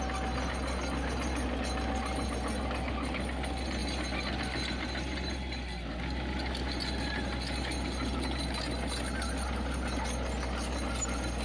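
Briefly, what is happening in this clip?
Heavy earthmoving machinery's diesel engine running, a steady low drone with a dense clatter over it.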